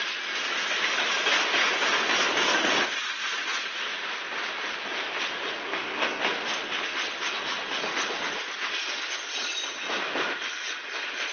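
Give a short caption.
Freight cars of a passing train, tank cars and lumber-loaded centerbeam flatcars, rolling by: steady wheel-on-rail noise with rapid clicking over the rail joints.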